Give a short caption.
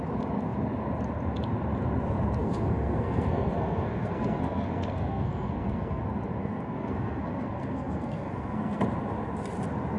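Steady road traffic noise.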